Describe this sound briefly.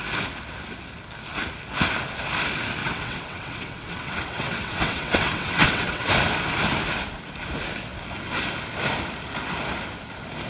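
Blue plastic tarp rustling and crackling as it is dragged and folded over a load of wild apples, in an uneven, continuous rustle with many sharp crackles.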